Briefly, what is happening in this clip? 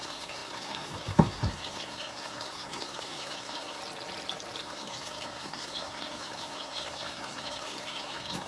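Breadfruit slices deep-frying in hot oil in a stainless steel pot: a steady crackling sizzle of fine pops.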